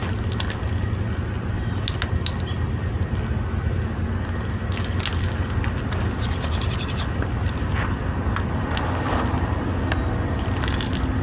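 Teeth being brushed with a manual toothbrush, in spells of quick scratchy scrubbing, with water splashing from a plastic bottle onto the brush at the start and again near the end. A steady low engine hum runs underneath.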